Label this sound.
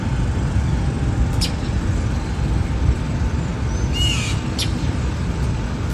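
bird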